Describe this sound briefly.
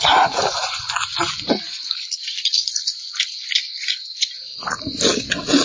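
People chewing and eating, in three short bouts, with small sharp clicks between them, over a steady high drone of insects.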